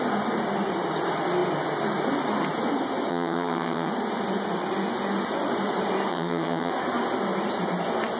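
Steady mechanical drone of a running machine, an even noisy hum with no breaks.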